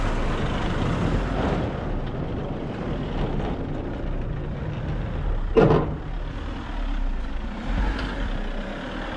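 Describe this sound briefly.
A motor vehicle's engine running as the vehicle reverses.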